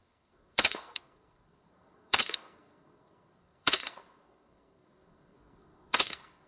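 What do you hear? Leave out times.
Suppressed CZ Scorpion EVO 3 S1 semi-automatic .22 LR carbine firing subsonic rounds.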